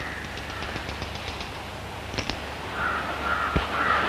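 Crows cawing faintly, with a run of quick light ticks over the first second and a half.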